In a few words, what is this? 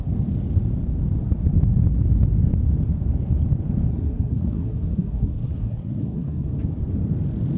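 light aircraft engine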